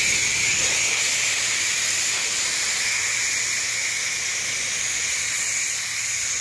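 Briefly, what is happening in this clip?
Car-wash pressure washer wand spraying water onto a car in a steady, loud hiss.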